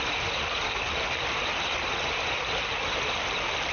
Soundscapes > Nature
Cricket Creek Ambience
Ambient sound of a creek at night in Ojai, CA. Crickets in foreground, frogs in background. Recorded with a shotgun mic + stereo field recorder to create a wide image.
frogs, crickets, nature, ambient